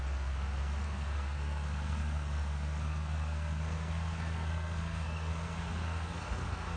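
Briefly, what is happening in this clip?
Diesel engine of a Tata 1612 4x4 truck running steadily as the truck drives through a deep, flooded river, heard from inside the cab.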